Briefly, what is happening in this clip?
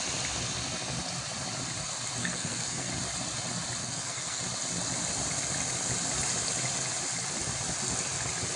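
Almond briouats (filo pastry triangles) deep-frying in oil over low heat: a steady, even sizzle of small bubbles.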